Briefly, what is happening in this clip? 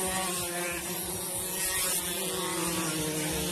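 Racing scooter engines running flat out, a steady high-revving drone that holds its pitch, with a rushing noise over it.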